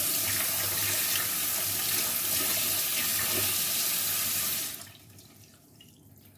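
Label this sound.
water tap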